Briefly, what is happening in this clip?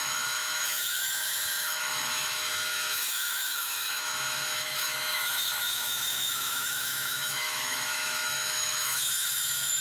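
Bandsaw running and cutting slowly through a thick board of dense oak.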